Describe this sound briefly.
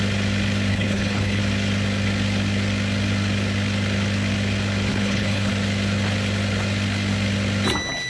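Neff dishwasher drain pump running after a reset, a steady electric hum with water pouring and gurgling through as it pumps the sump out.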